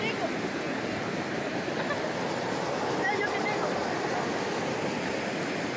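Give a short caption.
Steady outdoor rush of river water and wind.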